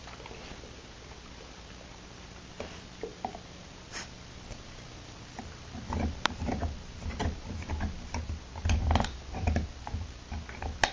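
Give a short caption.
Yellow Labrador retriever gnawing a dried chew stick: irregular crunching and clicking bites with pauses between runs of chewing.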